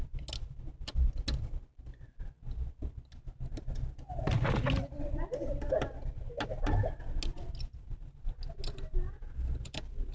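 Scattered small clicks and rattles of a plastic wiring connector and its wires being handled and fitted onto a car's ignition switch under the steering column.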